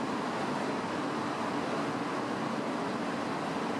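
Steady hum and hiss of a Shinkansen station platform, with no distinct events.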